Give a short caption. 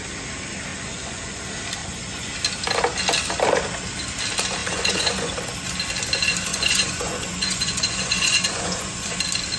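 LESU RC concrete mixer truck discharging: its drum drive hums steadily while a wet mud-and-gravel mix slides down the chute into a plastic tub with a gritty, sloshing pour and small stones clattering.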